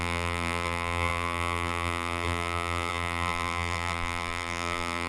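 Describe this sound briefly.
Indoor racing kart's motor heard from the driver's helmet.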